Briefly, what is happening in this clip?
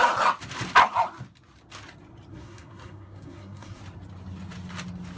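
Two American Staffordshire bully puppies play-fighting, with short yappy barks and whimpers as they tug at a cloth, and newspaper rustling under their feet.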